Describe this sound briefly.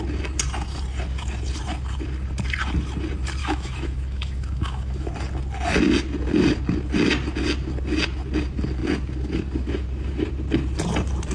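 Crisp, irregular crunching of white chunks of frost and shaved ice being bitten, chewed and broken apart.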